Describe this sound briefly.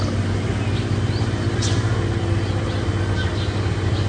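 Peafowl chicks peeping softly now and then over a steady low mechanical hum.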